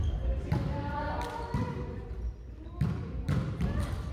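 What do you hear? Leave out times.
Badminton doubles play on a wooden gym floor: sharp hits on the shuttlecock, shoes squeaking and feet thudding on the floorboards, with voices in the hall.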